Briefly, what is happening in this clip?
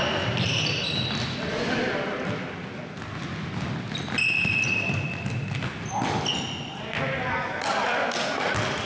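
Basketball game in a gymnasium: a basketball bouncing on the hardwood floor among many sharp knocks, with players' voices calling out indistinctly, echoing in the large hall.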